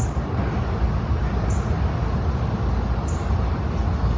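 Steady low background noise with no distinct sound event.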